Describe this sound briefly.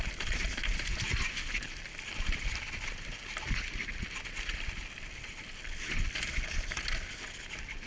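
Mountain bike descending a rocky gravel trail at speed: tyres crunching over loose stones, with the bike clattering and knocking over bumps.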